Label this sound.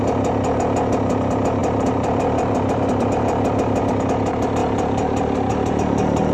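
dirt bike engine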